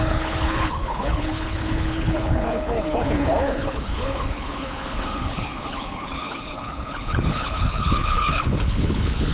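Brushless electric motor of a radio-controlled speedboat whining at speed, its pitch shifting up and down with the throttle, over heavy wind rumble on the microphone.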